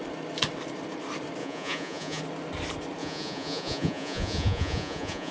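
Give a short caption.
Hands working the tape-wrapped rim of an old steering wheel.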